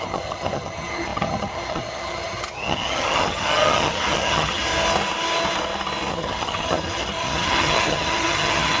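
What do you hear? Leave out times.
Electric hand mixer beating batter in a glass bowl.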